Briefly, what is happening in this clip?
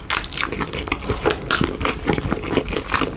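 Close-up eating sounds: biting into and chewing roast pork, with many irregular crunchy crackles and wet mouth sounds.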